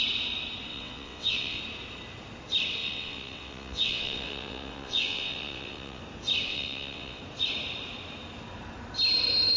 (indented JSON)
{
  "title": "bird and motion sensor in gym, Vaike-Oismae Tallinn",
  "date": "2011-07-09 15:00:00",
  "description": "gym hall of a former school. only a bird and a motion sensor beep can be heard.",
  "latitude": "59.42",
  "longitude": "24.64",
  "altitude": "16",
  "timezone": "Europe/Tallinn"
}